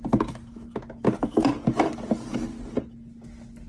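Cardboard box packaging and booster packs being handled: a flurry of light clicks, taps and scrapes in two bursts, the busier one starting about a second in.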